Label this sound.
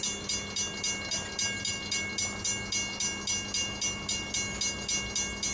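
crossing bell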